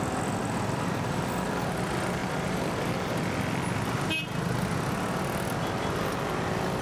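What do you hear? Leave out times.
Busy street traffic: car and motorbike engines running steadily, with a few short horn toots.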